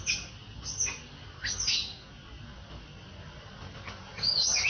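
Baby macaque crying in high, shrill squeals that fall in pitch: three short cries in the first two seconds, then a longer run of cries near the end.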